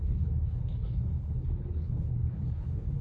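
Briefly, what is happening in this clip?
Steady low room rumble, with a few faint small clicks of plastic action-figure parts being handled.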